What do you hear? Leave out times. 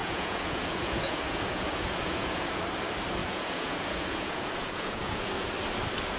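A river rushing steadily, a continuous loud wash of flowing water.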